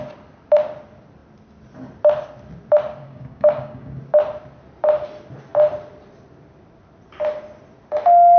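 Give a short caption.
Smartphone acoustic variometer app beeping.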